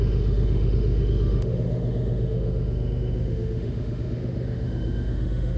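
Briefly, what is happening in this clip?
Docked ro-ro ferry's diesel engines running at berth: a steady, low, loud rumble.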